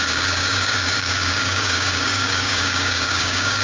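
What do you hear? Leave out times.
MaAnt D1 handheld grinding pen running steadily while grinding away old spot welds on the battery's tab.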